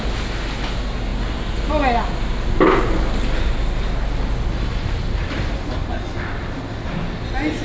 大展市場, Wugu Dist., New Taipei City - Traditional market
Preparing for market operation, Traditional market
Wugu District, 水碓路7-9號, 6 May